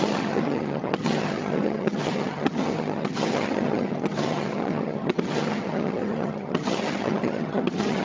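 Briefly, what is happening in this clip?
Fireworks display.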